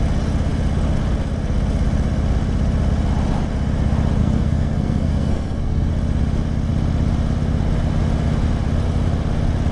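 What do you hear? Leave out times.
Harley-Davidson Road King's V-twin engine running steadily at road speed.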